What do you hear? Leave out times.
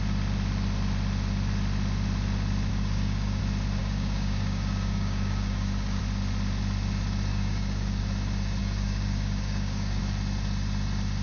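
Small Kubota tractor's diesel engine running steadily under load as it pulls a two-bottom plow through the soil, fading slowly as it moves off.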